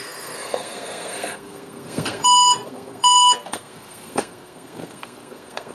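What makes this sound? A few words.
laptop speaker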